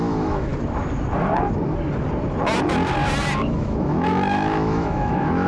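Trophy truck engine running hard at racing speed, with road and wind noise. Its pitch drops early on, then climbs steadily from about three and a half seconds in as it accelerates. There is a brief loud burst about two and a half seconds in.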